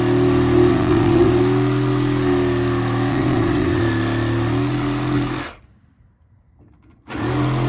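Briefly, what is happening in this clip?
Circular saw running under load as it cuts through a post, its motor note steady with slight dips in pitch.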